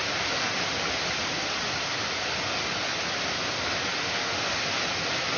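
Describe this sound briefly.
Water pouring over a river weir: a steady, dense rush of falling white water.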